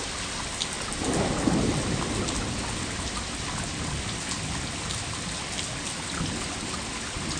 Sound effects > Natural elements and explosions
Rain dripping off of roof with distant thunder.
Rain, Runoff, Thunder